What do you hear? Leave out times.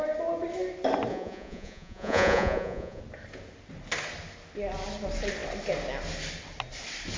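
Indistinct voices with several sharp knocks and thumps, echoing inside a steel shipping container.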